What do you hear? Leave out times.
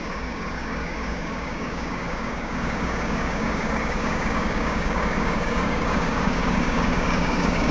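A train's engine running steadily.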